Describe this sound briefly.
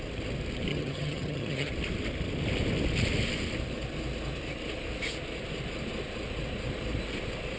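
Sportfishing boat's engine running, a steady low rumble with a faint hum, with wind on the microphone.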